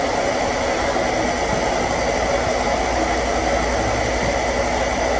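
Hair dryer blowing steadily, a constant rush of air with a faint whine.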